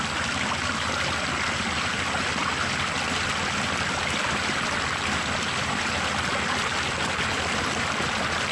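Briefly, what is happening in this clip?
Water gushing out of a large culvert across its slab and splashing into the pool below.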